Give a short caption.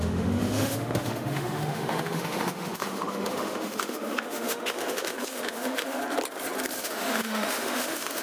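Bubble wrap and plastic packaging crinkling and rustling as a wrapped box is handled and the wrapping is pulled off, a dense run of small crackles throughout.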